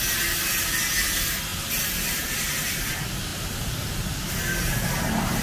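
A steady hiss with a low rumble beneath it, swelling slightly a few times: street noise of passing traffic.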